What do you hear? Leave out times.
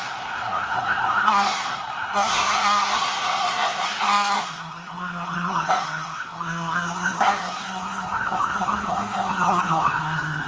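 Fire engine sirens. First a fast yelping siren with long horn blasts over the truck's diesel engine, sliding into one long falling wail.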